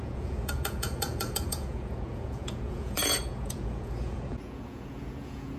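A metal teaspoon clinking against a ceramic mug, about half a dozen quick taps, then one louder clatter as the spoon is laid down on the counter.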